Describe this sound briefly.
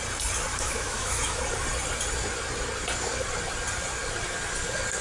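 Low steady background hiss of a quiet room, with a few faint computer mouse clicks.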